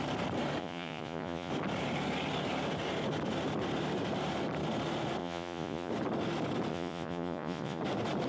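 Steady wind noise buffeting the microphone of a moving vehicle at road speed, with an engine's hum underneath.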